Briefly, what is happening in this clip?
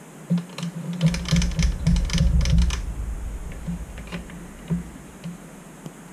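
A Proxxon mini milling machine is being adjusted by hand, giving bursts of rapid light metallic clicking.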